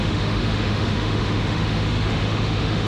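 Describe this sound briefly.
Cessna 152's four-cylinder Lycoming engine and propeller droning steadily, heard from inside the cabin on approach to land.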